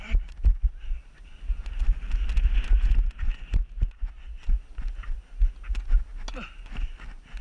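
Quick irregular footsteps of a tennis player running on a hard court, picked up by a head-mounted camera along with heavy low rumble from the wearer's movement and wind on the microphone.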